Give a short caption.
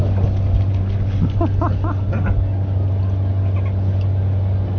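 Belgian Malinois giving short, excited yips and barks.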